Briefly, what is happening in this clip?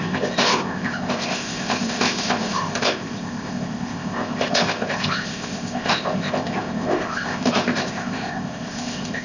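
Foton FR150-7 crawler excavator's diesel engine running steadily under load, with frequent sharp metallic clanks and knocks from the working machine as it moves and digs.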